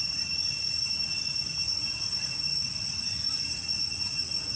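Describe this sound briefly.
Steady, high-pitched insect chorus holding several unbroken shrill tones, over a low rumbling background.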